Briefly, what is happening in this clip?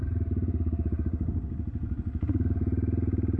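Yamaha TW200's air-cooled single-cylinder four-stroke engine running under a rider at low speed.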